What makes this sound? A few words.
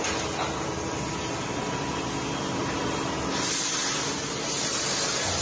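machinery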